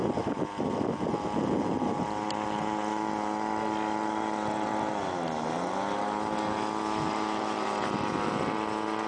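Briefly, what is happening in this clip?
A 52cc single-cylinder two-stroke gas engine and propeller of a large RC Edge 540 aerobatic plane in flight, running steadily, its pitch rising and falling with the throttle through manoeuvres.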